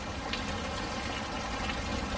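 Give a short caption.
Steady rain falling and splashing, with a few sharper drop hits now and then.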